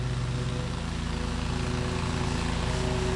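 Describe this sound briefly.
Toro Grandstand stand-on mower running steadily under cutting load, its engine and blades growing louder as it drives toward the listener.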